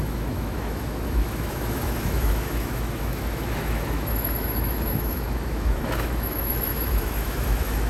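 Wind buffeting the microphone with an uneven low rumble, over small waves washing onto the shore. A single sharp click about six seconds in.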